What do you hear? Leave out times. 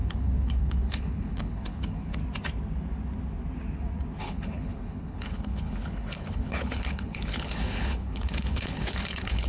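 Hands handling plastic-shrink-wrapped books and paper pages.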